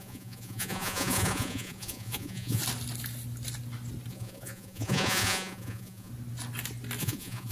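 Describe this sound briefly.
Brief rustling and bumping as a cat and kitten shift about in a wicker basket bed on a crinkly disposable pad.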